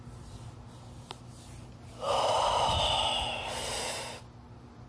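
A woman's long, heavy breath, a noisy sigh or exhale starting a little over two seconds in and fading out after about two seconds.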